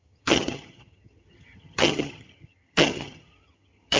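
Colt AR-15 (M4-pattern) rifle in 5.56×45 mm firing four single shots, spaced roughly a second apart. Each shot is a sharp crack followed by a short echo.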